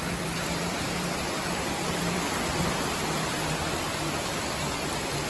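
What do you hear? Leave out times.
Heavy rain falling in a steady, even hiss, with a faint low hum that comes and goes underneath.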